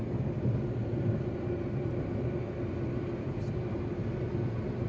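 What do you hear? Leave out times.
Steady tyre and engine noise heard inside a car's cabin while it cruises at highway speed.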